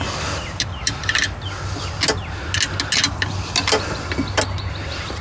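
Open-end wrench on the steel brake-line flare nuts of a master cylinder, clinking as it is fitted, turned and repositioned: a string of irregular sharp metal clicks.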